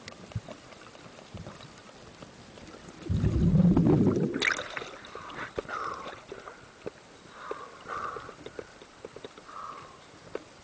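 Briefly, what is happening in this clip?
Underwater ambience: faint scattered clicks and short hissy patches.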